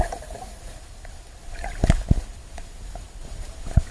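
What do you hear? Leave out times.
A phone is plunged into seawater beside a boat.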